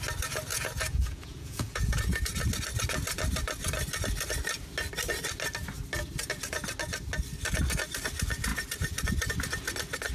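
A steel cleaver chopping and shaving a green bamboo pole in rapid strokes, several a second, broken by a few short pauses.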